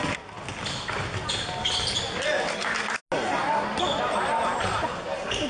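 A basketball being dribbled on a hardwood court in an echoing hall, with players and spectators shouting. The sound drops out for an instant about three seconds in.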